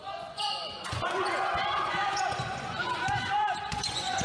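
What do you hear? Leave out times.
Basketball dribbling and bouncing on a wooden gym floor during play, with players shouting and calling to each other, echoing in a large sports hall.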